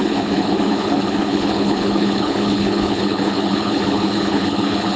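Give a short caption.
A hexacopter's electric motors and propellers running steadily in flight, heard up close from the onboard camera, with a whine that wavers slightly in pitch.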